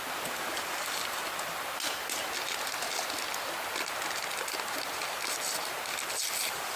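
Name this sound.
running water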